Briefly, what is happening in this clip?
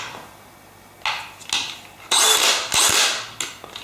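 Sharp plastic clicks and knocks from a DeWalt 18 V 5 Ah battery pack being handled and lifted out.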